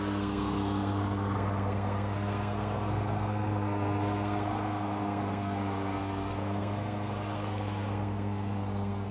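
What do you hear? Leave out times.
String trimmer running with a steady, even hum.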